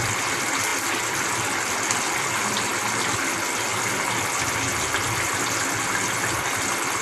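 Thick coconut-and-tomato mushroom gravy boiling in a pan, a steady bubbling hiss with faint small pops.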